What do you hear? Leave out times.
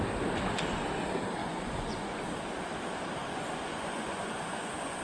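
Steady rushing of shallow river rapids over rocks.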